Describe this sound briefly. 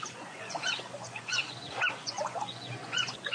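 A wild animal calling: short, arched notes repeated at irregular intervals, with faint higher chirps behind.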